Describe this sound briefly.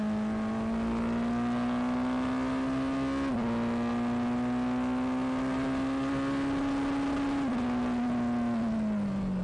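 Onboard sound of a Formula Two single-seater's engine under way.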